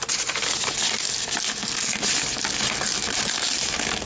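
Yellow paper gift wrapping around a cardboard snack box being handled and unfolded by hand: irregular crinkling and rustling of stiff paper.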